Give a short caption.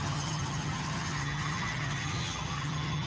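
Steady city background noise: a low rumble of road traffic under a constant hiss.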